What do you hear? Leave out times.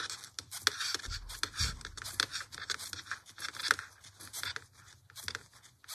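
5.5 mm metal crochet hook and yarn being worked while chaining stitches: a dense, irregular run of small scratches and clicks as the hook pulls yarn through each loop.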